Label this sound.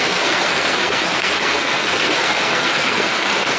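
brook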